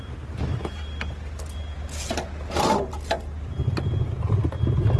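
Steady low engine hum with a few sharp clanks of tools and parts being handled and short faint high beeps now and then; a heavier engine rumble builds about two-thirds of the way through.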